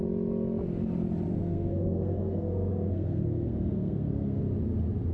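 Vespa GTS motor scooter's single-cylinder engine running at road speed in traffic, with heavy wind and road noise. The engine note wavers a little in pitch as the throttle changes.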